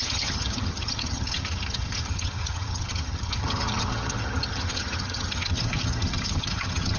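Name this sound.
frying pan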